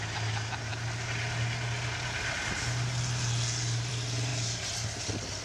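Tanks driving, their engines making a steady low drone that dips briefly about two and a half seconds in.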